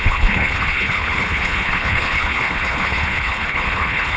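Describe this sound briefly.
Steady wind noise on the microphone: a constant rushing hiss over a low rumble.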